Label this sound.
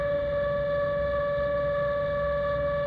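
CNC router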